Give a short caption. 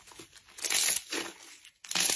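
Foamy 'cotton' slime squished and stretched by hand, giving a dense fizzing crackle.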